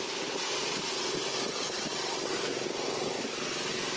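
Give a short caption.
A steady mechanical drone of a distant engine, swelling and fading slowly.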